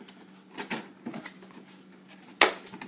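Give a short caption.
Cardboard packaging being opened and handled by hand: scattered taps and rustles.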